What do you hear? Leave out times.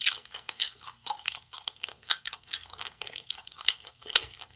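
A person chewing a bitten Japanese wagashi sweet, close to the microphone.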